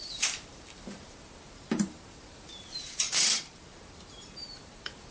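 Handling noise of a plastic ABS pipe cap with an acrylic window being turned over in the hands: a few separate clicks and knocks, with a short rasp just after three seconds in.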